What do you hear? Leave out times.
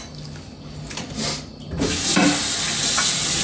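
Kitchen faucet running steadily into a stainless-steel sink while dishes are washed, with small knocks of dishes along the way.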